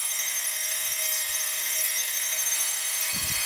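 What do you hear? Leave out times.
Handheld rotary tool running at high speed with a steady high-pitched whine, its small sanding drum grinding the rough cut edges of a cut-out letter in a white disc. Rasping scrapes come and go as the drum is pressed against the edge.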